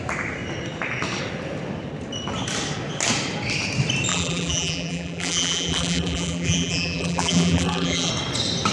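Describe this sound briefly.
Doubles badminton play on an indoor court: irregular sharp racket hits on the shuttlecock among frequent short, high squeaks of shoes on the court floor.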